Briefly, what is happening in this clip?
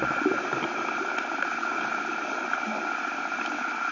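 Muffled underwater ambience picked up by a submerged camera: a steady low rumble under a constant faint hum.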